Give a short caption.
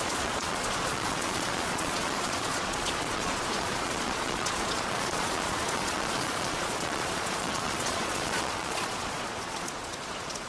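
Steady rain falling.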